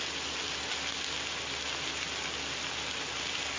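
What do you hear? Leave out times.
Chopped cabbage, carrot and chicken frying in oil in a non-stick pan, a steady sizzle, stirred at times with a wooden spatula.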